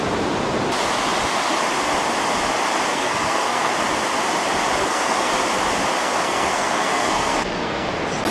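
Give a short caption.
Steady, even roar of water pouring over the Chaudière Falls.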